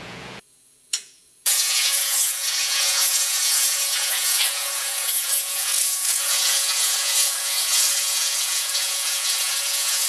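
A steady hum cuts off about half a second in. After a short pause with a single click, a waterjet cutter's high-pressure stream hisses steadily as it cuts through sheet metal.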